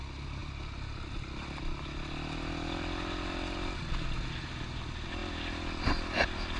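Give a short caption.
Dirt-bike engines running on a dirt trail, heard from a camera on a moving bike.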